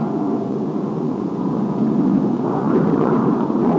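Jet fighter engine noise: a steady, deep rushing rumble that swells a little about two seconds in.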